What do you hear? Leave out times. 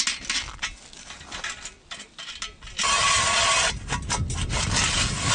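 Hand-cranked ice auger: a few scattered clicks and scrapes as it is set on the ice.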